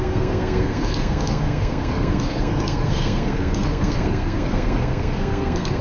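Light clicks from a computer mouse and keyboard during AutoCAD work, mostly in quick pairs, a pair every second or so, over a steady low room hum.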